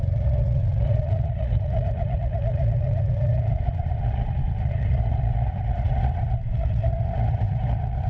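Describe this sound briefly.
Go-kart motor heard onboard under hard driving, its pitch climbing on the straights and falling into the corners over and over, above a constant heavy low rumble.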